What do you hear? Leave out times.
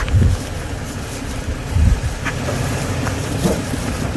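Wind buffeting the microphone in uneven low gusts.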